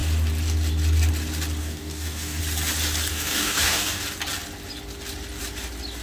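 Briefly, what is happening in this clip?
Dry garden debris tipped from a plastic bucket into a black plastic rubbish bag, rustling.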